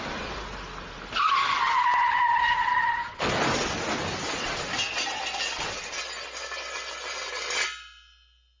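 A vehicle's running noise, then tyres screeching in a skid for about two seconds, then a sudden crash with breaking and shattering debris that clatters on for several seconds before fading out quickly.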